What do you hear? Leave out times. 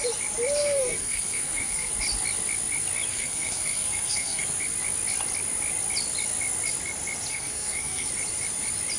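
Insects calling.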